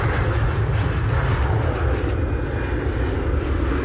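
Airliner's engines running loud and steady, a deep rumble under a wide roar.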